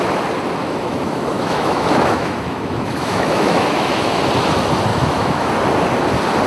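Ocean waves washing, a steady rushing surf with a brief louder swell a little under two and a half seconds in.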